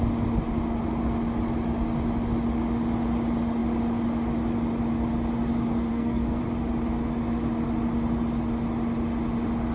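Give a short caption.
Heavy vehicle engine running steadily, a constant drone with a fixed hum.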